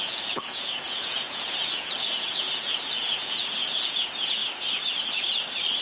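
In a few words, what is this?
chicks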